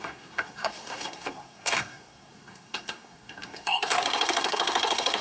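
Apple IIc's built-in 5.25-inch floppy drive: a few sharp clicks as a disk goes in and the drive is closed, then a short beep as the machine is reset. About four seconds in, the drive head starts rattling fast and evenly, about eleven knocks a second, as it recalibrates against its stop at the start of a disk boot.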